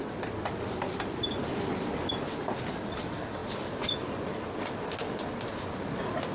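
Scattered light clicks and taps of an Allen key and screwdriver working the screws of a motorcycle's plastic fairing panel, over a steady background hiss. A few faint, short high-pitched chirps come around the middle.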